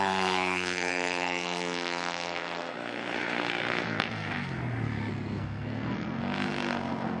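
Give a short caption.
Racing motorcycle engine revving hard around a circuit, its pitch climbing and dropping again and again with gear changes and as the bike passes by and moves away.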